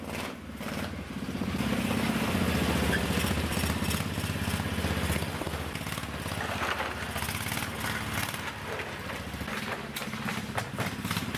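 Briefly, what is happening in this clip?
A faint sound under a short logo intro.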